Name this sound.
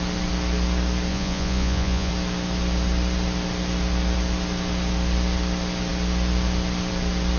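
hum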